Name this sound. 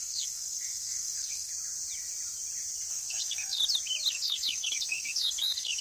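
white-eye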